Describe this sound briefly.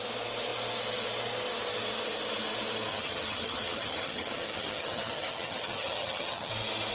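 Parrot AR.Drone quadcopter hovering.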